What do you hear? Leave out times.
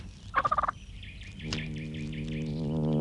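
Birds calling in repeated high chirping phrases.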